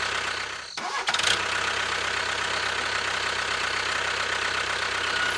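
Tractor-style engine running steadily, dropping out for about half a second half a second in and then picking up again. A short rising-and-falling tone sounds near the end.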